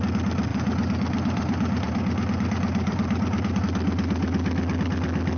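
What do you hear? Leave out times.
Victory Hammer's 100-cubic-inch V-twin idling steadily through heat-wrapped exhaust pipes.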